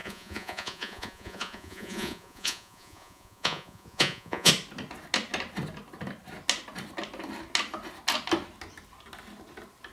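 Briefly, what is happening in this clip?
T-handle Allen key tightening machine screws into the metal threaded inserts of a wooden chair frame: a run of irregular clicks and small metal-on-metal scrapes as the key is turned and re-seated in the screw heads, stroke after stroke.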